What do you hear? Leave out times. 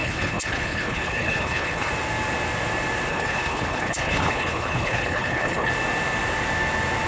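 Nankai 7100 series resistance-control electric train running at steady speed, heard from on board: a constant rumble of wheels on rail with a steady whine held at an even pitch throughout.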